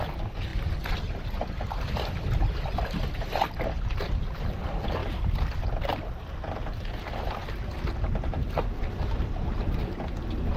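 Wind buffeting the microphone on a fishing boat at sea, a steady low rumble, with water splashing and slapping against the hull now and then.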